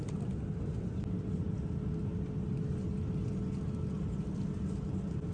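Airliner cabin noise in flight: a steady low drone with a faint constant hum above it.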